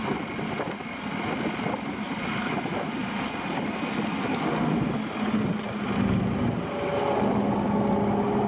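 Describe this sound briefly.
BMW R1250GS boxer-twin engine running at low speed while the heavily loaded motorcycle rolls over loose gravel, with tyre noise on the stones and wind on the helmet microphone.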